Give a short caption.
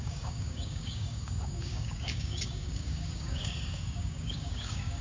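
Young macaques chewing and crunching pieces of green fruit: a run of small crisp clicks and smacks over a steady low rumble.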